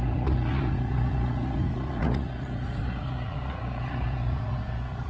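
Small motorboat's engine running steadily with a low drone as the boat cruises along. A sharp knock sounds about two seconds in, with a lighter tap before it.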